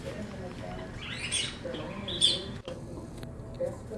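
A puppy chewing a pink rubber squeaky toy makes it squeak twice: a longer squeak about one and a half seconds in, then a shorter, louder one a second later.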